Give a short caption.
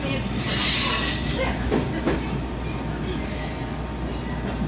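Diesel railcar running slowly over station points, heard from the driver's cab: a steady low rumble with a few sharp clicks over rail joints, and high wheel squeal at two moments on the curves.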